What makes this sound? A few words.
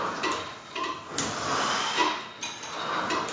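weight machine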